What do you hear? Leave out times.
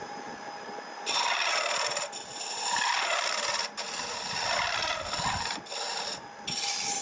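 Wood lathe turning a wooden spindle while a turning tool scrapes and cuts the spinning wood, a rasping scrape in many short repeated strokes. The lathe's electric motor hums steadily underneath.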